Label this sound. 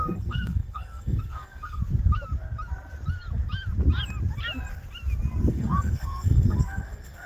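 puppy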